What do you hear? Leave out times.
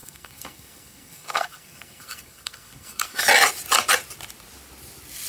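Small decorations (sequins, plastic beads and sprinkles) poured out of small plastic bags onto slime in a glass dish, with crinkling of the bags and sharp clicks of pieces striking the glass.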